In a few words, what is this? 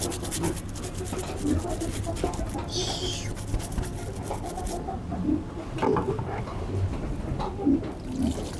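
scrub brush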